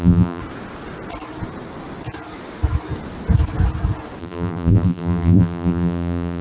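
Scattered computer clicks and low thumps from someone working at a desk, heard through a video call's microphone, loudest a little past the middle.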